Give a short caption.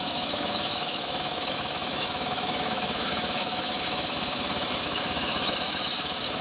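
Engine-driven large circular saw blade of a homemade sliding-table sawmill running and ripping a trembesi (rain tree) beam along its length.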